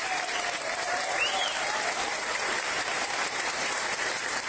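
Audience applauding: a dense, steady clapping of many hands, with a few short calls rising over it.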